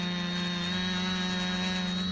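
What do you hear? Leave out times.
X550 quadcopter's brushless motors and propellers holding a steady hover: a loud, even hum with a thin high whine above it, unchanging in pitch, heard from a camera mounted on the frame.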